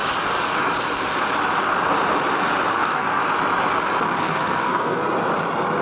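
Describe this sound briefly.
Gas welding torch flame hissing steadily and loudly.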